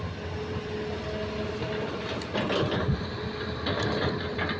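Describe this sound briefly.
Hitachi hydraulic excavator's diesel engine running steadily, with a hydraulic whine that comes and goes as the arm swings over the truck.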